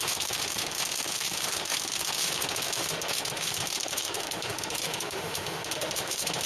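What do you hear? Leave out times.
Heavy monsoon rain drumming on a car's roof and windshield, heard from inside the moving car. It starts as a dense hiss.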